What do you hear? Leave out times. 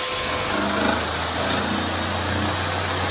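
Wet/dry shop vacuum running as dust extraction for a handheld power tool cutting an access hole in a fibreglass interior panel: a steady whine over a constant hiss.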